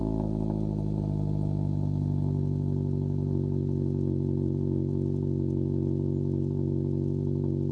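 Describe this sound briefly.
2012 Hyundai Veloster's 1.6-litre four-cylinder engine idling steadily through newly fitted aftermarket headers, heard at the centre-exit exhaust tips.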